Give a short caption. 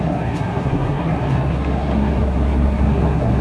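Tamco All New Pro Z3000 combine harvester working in a rice field: its Isuzu 6BG1 six-cylinder diesel engine runs steadily under load along with the harvesting machinery. The sound grows and fades gently as the machine moves closer and turns away.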